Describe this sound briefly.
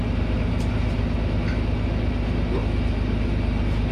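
2007 Orion VII hybrid bus, Cummins ISB diesel with BAE Systems HybriDrive, running with a steady low hum and a few short clicks and hisses.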